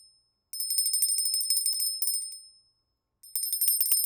Sound effects > Objects / House appliances
BELLHand-Blue Snowball Microphone, CU Small, Metal, Philidelphia, Ringing Nicholas Judy TDC
A small metal 'Philidelphia' handbell ringing.
bell, Blue-brand, Blue-Snowball, hand, handbell, metal, ring, small